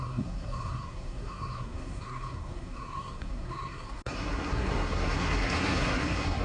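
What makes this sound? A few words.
backup alarm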